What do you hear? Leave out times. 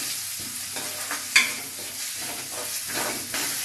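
Washed rice sizzling in hot ghee in a metal kadhai, the hiss starting suddenly as the rice goes in: the rice is being roasted in ghee.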